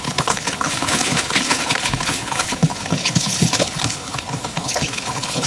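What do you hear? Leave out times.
Quail pecking at grain scattered on a cardboard sheet: a rapid, irregular patter of small taps.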